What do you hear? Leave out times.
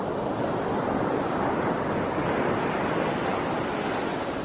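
Heavy ocean surf: large swells breaking and foaming white water surging over a black pebble shore.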